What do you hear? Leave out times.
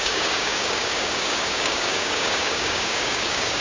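Steady rain falling, an even hiss that holds the same level throughout.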